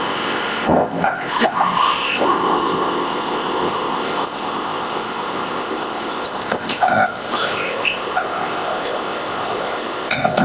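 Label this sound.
frying oil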